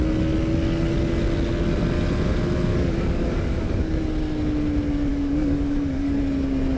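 TVS Apache RR 310's single-cylinder engine running at a steady highway cruise, its note sinking slowly lower, over heavy wind rush.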